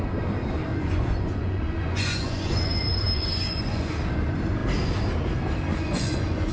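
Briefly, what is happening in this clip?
Double-stack intermodal well cars rolling slowly past, a steady rumble of wheels on rail.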